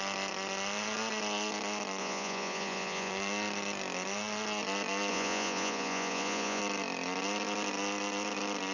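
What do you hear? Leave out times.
Desert Aircraft DA-50 single-cylinder two-stroke gas engine of an Extra 300L RC plane running steadily at hover throttle, its pitch rising and falling a little as the throttle is worked to hold the plane hanging on its propeller.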